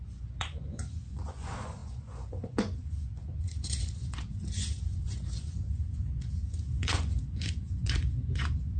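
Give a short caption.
Scattered clicks, taps and short rustles of plastic spice containers and a scoop being handled over a small ceramic bowl as spices are added.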